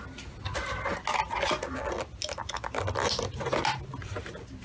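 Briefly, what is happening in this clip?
Handling noise of a drone and its cables being packed into a foam-lined hard-shell backpack: rustles, scrapes and light knocks.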